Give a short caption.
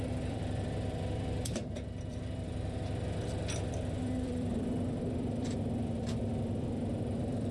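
Tow truck engine running.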